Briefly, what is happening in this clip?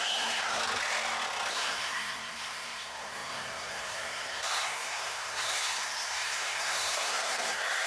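Tool work on a car's front end.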